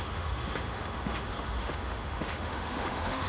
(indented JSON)
{
  "title": "st. gallen, turkish soccer fans celebrating",
  "description": "after soccer game, won 3:2 against czechoslovakia. turkish fans celebrating at about 11 p. m., cruising etc. recorded while walking in the street, june 15, 2008. - project: \"hasenbrot - a private sound diary\"",
  "latitude": "47.43",
  "longitude": "9.38",
  "altitude": "665",
  "timezone": "GMT+1"
}